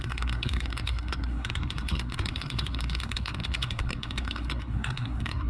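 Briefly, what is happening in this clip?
Typing on an Akko Alice Plus mechanical keyboard with lubed Akko Wine Red linear switches, a polycarbonate plate, full foam and ASA-profile keycaps: a dense, steady run of keystroke clacks.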